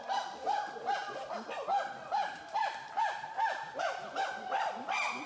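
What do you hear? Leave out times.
Wild chimpanzees calling together in a pant-hoot chorus.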